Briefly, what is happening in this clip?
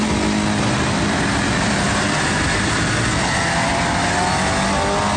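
Sport motorcycle engine accelerating.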